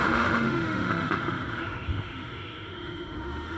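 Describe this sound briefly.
Motorcycle engines revving up and down, the pitch rising and falling in slow swells.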